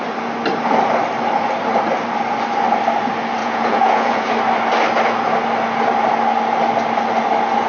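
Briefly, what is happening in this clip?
JR East E233-series electric commuter train heard from inside the passenger car while running steadily: a continuous rolling rumble with a constant hum, broken by scattered clicks and knocks from the wheels over the track.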